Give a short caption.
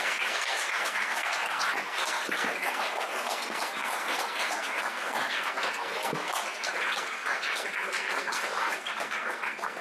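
Audience applauding.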